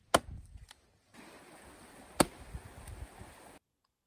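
Tuatahi camp axe chopping into wood: two sharp strikes about two seconds apart.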